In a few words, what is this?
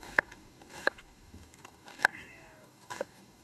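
knocking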